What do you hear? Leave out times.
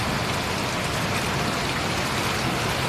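Steady rushing and splashing of rainwater pouring from flexible hoses into a rainwater-harvesting pit.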